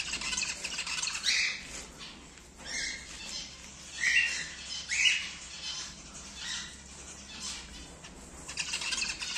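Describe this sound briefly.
A colony of cockatiels calling.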